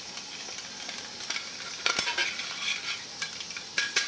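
Wire whisk clinking and scraping against a ceramic bowl as grated parmesan is stirred into beaten eggs for the carbonara sauce. The clicks come in uneven clusters, louder about two seconds in and again near the end.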